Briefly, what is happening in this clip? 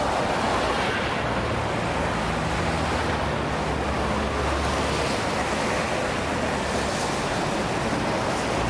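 Street traffic of double-decker trams and buses running, a steady mix of engine hum and road noise.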